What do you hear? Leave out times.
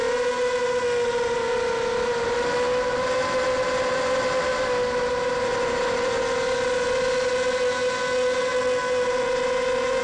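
Multirotor FPV drone's electric motors and propellers running in flight, heard from the onboard camera: a steady high-pitched whine that dips and rises slightly in pitch a few times as the throttle changes.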